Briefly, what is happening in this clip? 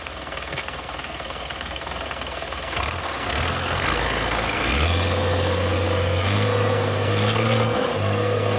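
Cummins diesel engine on a test run. It builds up.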